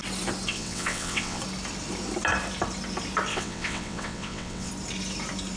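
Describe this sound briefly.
Silicone spatula beating thick akara bean batter in a stainless steel bowl: soft, irregular taps and squishes against the metal, over a faint steady hum.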